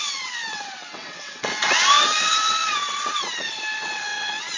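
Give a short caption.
A table-mounted power cutter runs under a homemade wooden bench as a pine board is fed past it along a fence, cutting a rebate into the board's edge. The motor's whine sags in pitch while the cutter is in the wood and climbs again when it runs free.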